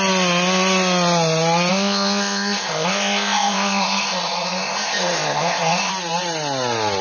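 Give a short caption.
Stihl two-stroke chainsaw running at high revs while rip-cutting lengthwise along a log, its pitch wavering slightly under load.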